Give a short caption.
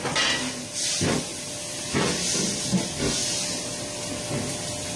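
Dishes and a pan knocking and clattering in a stainless-steel kitchen sink, about a dozen sharp irregular knocks.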